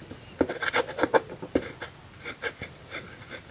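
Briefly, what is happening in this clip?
Pen scribbling on a small scrap of paper.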